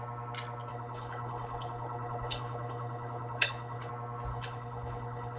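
Wet clicks and smacks of santol fruit being eaten by hand and mouth: about six short sharp ones scattered through, the loudest a little past three seconds in, over a steady faint hum.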